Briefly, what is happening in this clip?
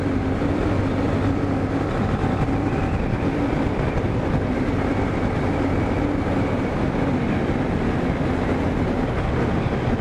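Motorcycle engine running steadily while riding along a road, its pitch shifting a few times with changes in speed.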